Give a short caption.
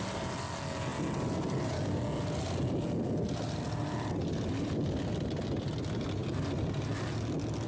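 Mega mud truck's engine running hard at high revs as its big tyres churn through deep mud.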